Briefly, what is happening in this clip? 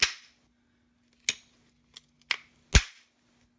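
Five sharp knocks, irregularly spaced, the last the loudest, as a part of a stock VW pedal assembly is struck to free a piece thought to be pressed on. Brief handling rustle of the part just before.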